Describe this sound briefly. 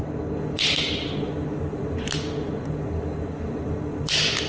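Metal lathe turning slowly with a steady low hum.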